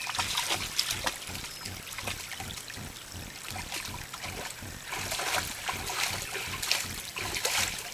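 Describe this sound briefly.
A dog lapping and splashing in shallow muddy pond water.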